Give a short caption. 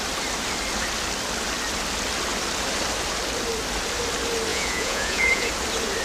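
Soft, steady hiss of outdoor ambience.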